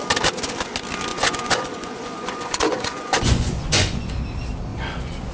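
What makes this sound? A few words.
power saw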